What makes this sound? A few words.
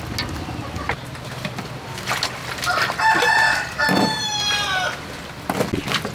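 rooster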